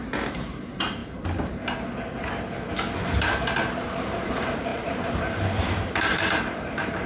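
Malabar spinach leaves rustling and crackling as they are picked over and sorted by hand, with a few sharper taps and snaps of stems, the loudest about six seconds in. A steady high-pitched whine sounds underneath throughout.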